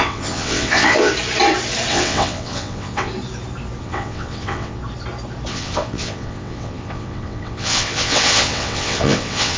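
A spoon stirring moist dressing in a large stainless steel bowl, scraping in two spells, the second ending in one sharp knock near the end.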